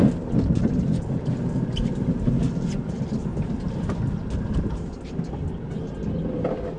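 A boat's outboard motor running steadily, a low rumble, with a few light knocks on deck.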